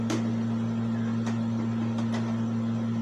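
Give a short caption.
Four short clicks of a light box's battery compartment cover being pried at with a thin tool.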